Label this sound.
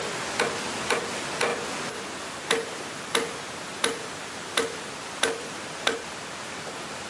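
hammer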